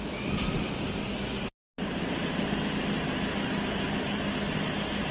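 A vehicle engine idling steadily under a broad outdoor hiss. The sound breaks off for a moment about two seconds in at an edit, then carries on the same.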